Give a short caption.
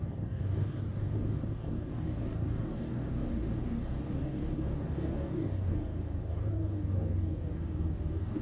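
ATV engine running under way on a dirt trail.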